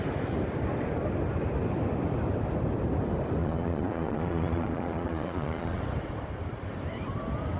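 Ocean surf breaking on a sandy beach: a steady rushing of waves with wind buffeting the microphone. Faint voices come in near the end.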